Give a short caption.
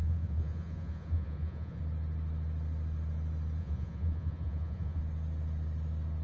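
MB-trac tractor's diesel engine running at a steady, unchanging speed, under load from the hydraulic timber crane lifting and swinging logs onto the trailer.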